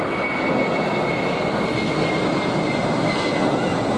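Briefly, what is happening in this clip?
Airbus A330-300 twin-engine jet airliner climbing out just after lift-off at take-off thrust: a loud, steady rush of jet noise with a thin high whine that slowly falls in pitch.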